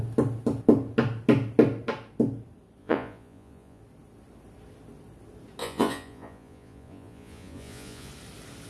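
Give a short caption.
Pestle pounding garlic, ginger and cumin coarsely in a small mortar.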